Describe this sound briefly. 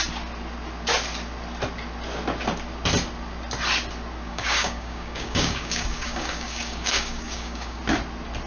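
Cardboard trading-card hobby boxes being handled and set down on a tabletop: a string of irregular light knocks and taps.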